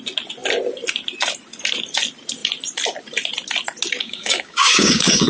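Footsteps in flip-flops crunching and scuffing on a wet gravel road: irregular soft clicks. About four and a half seconds in, a louder rough noise cuts in.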